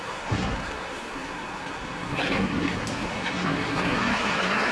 Donegall Place, Belfast, UK - Queens Arcade
Recording in a common space of shoppers, there are still buses, much fewer people walking in the space, and essential shops closing for the evening. This is five days after the new Lockdown 2 in Belfast started.